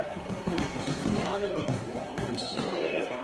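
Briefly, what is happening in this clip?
Futsal ball being kicked and bouncing on a sports-hall floor, a few sharp thuds, among players' shouts and voices in the hall.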